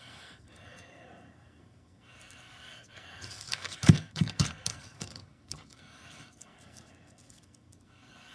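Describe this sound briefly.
A pointed pick scraping and picking loose, bulged filler material out of a Caterpillar 60 head gasket around its water-jacket holes. It makes short scratches and sharp clicks.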